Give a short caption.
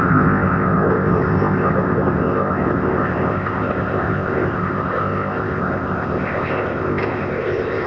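Heavy cargo-handling machinery, a large container forklift and ship's deck cranes, running with a steady, unbroken engine drone.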